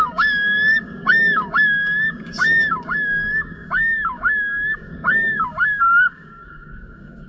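Common loon giving its yodel: about seven loud, repeated wailing phrases, each dipping in pitch and swinging back up, ending about six seconds in. It is the territorial call of a male loon.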